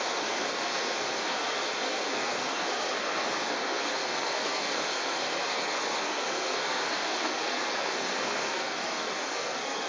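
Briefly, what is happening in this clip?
Steady rushing of a mountain stream: an even, unbroken hiss of flowing water.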